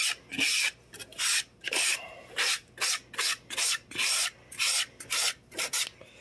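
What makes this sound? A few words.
card scraping screen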